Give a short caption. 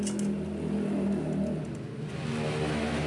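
Engine of a passing motor vehicle.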